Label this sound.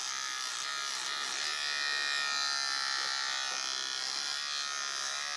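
hair clipper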